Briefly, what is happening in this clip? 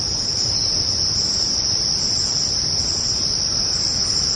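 Crickets trilling in a dense, steady night chorus of continuous high-pitched chirping.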